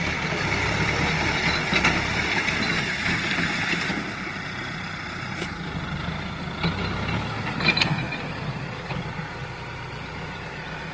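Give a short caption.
Kubota M6040 tractor's diesel engine running steadily under load while its rear rotary tiller works dry soil.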